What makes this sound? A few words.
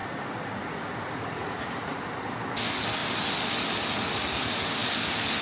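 frying pork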